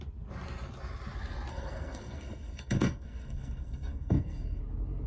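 A soft rustling hiss for a couple of seconds, then two sharp knocks about a second and a half apart, the second the loudest.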